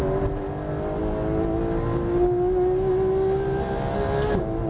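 Porsche 991 GT3's flat-six engine at full throttle, heard from inside the cabin, its pitch climbing steadily as the car accelerates. Near the end the pitch drops suddenly as it shifts up a gear, then starts climbing again.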